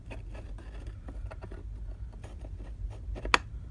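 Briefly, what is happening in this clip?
Cut steel pieces and a steel engineer's square being handled, clinking and knocking against metal, in a few separate flurries with short pauses between.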